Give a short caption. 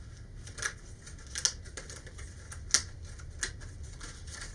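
Thin vacuformed plastic sheet bent back and forth along hobby-knife score lines, crackling and snapping in irregular sharp clicks as the part breaks free of the sheet, with a few much louder snaps among them.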